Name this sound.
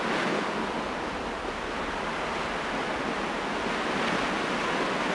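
wind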